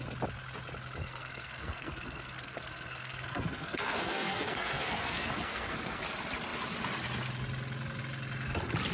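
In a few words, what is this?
outboard motor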